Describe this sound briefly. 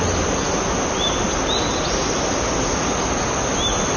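Steady high-pitched chorus of insects with a pulsing buzz above it and short chirps scattered throughout.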